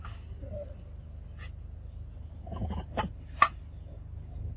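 A macaque eating a ripe mango: a few short wet smacking and biting clicks, bunched around three seconds in, with the loudest about half a second later, over a faint low steady hum.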